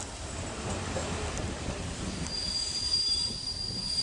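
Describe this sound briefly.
Passenger train hauled by an electric locomotive passing close at speed: a rumble of wheels on rails that builds as it nears.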